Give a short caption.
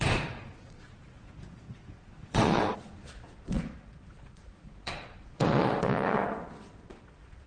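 Hammer blows on a small cylindrical metal air-pistol part held upright on a workbench board: about nine sharp metallic clangs, each ringing briefly, in uneven groups of one to three.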